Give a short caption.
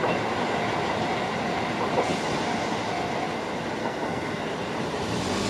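Japanese railway crossing alarm ringing its rapid repeating bell tone.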